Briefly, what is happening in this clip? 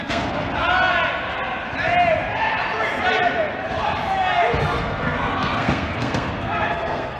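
Live dodgeball rally in a large gym: players calling and shouting to each other, with repeated thuds of rubber balls being thrown, hitting and bouncing on the hard court floor, all echoing in the hall.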